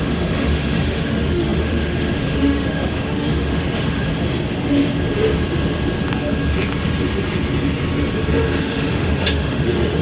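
Freight train of covered hopper cars rolling past, a steady rumble of wheels on rail, with a single sharp click near the end.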